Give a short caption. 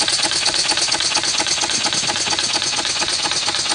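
Model horizontal steam engine running at a steady speed: a fast, even beat of its stroke over a steady hiss.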